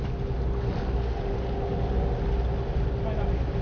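A sportfishing boat's inboard engines running steadily while trolling: a continuous low rumble with a steady hum over it, mixed with the rush of wake water and wind.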